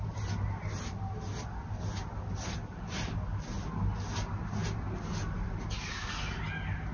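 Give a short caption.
Silicone spatula spreading cinnamon-sugar filling over rolled-out dough.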